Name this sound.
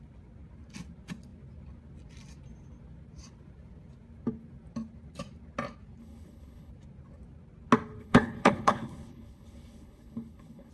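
kitchen knife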